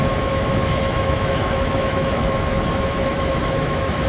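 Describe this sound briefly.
JR West 381-series electric train rolling slowly past on depot tracks.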